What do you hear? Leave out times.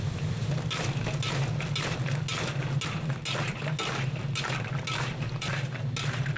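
A metal spatula knocking and scraping in a large cast-iron cauldron as dakgangjeong sauce is cooked and fried boneless chicken is tossed in it, over a steady low hum.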